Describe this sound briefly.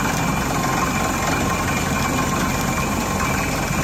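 Crawler-mounted well-drilling rig running steadily while it drills a deep water well, its engine noise mixed with the clatter of the drilling and dust-laden air blowing out of the borehole.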